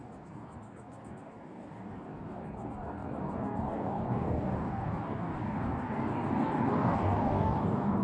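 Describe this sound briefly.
A motor vehicle passing by.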